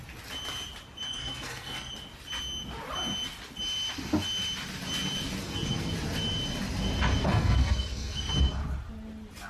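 Door-closing warning beeps inside an EN71 electric multiple unit: a fast series of short high beeps, about two a second, with two heavy thuds near the end as the sliding doors shut before departure.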